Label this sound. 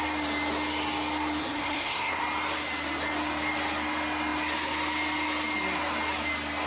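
hair dryer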